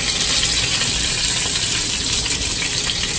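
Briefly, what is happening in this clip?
Butter and olive oil sizzling and crackling around flour-battered grouper pieces frying in a pan.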